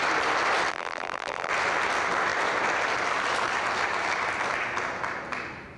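Congregation applauding, a dense steady clapping that dies away about five seconds in.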